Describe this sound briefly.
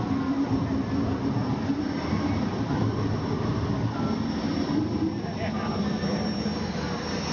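Engine-like roar from a custom coffin trailer running steadily.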